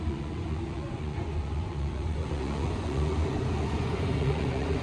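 Interior running noise of a rubber-tyred Alstom NS-93 metro train moving between stations: a steady rumble with a humming tone from the drive.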